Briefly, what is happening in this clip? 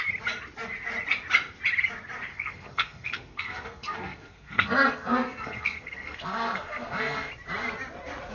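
Young turkeys and other barnyard fowl calling over each other in many short, overlapping peeps and squawks.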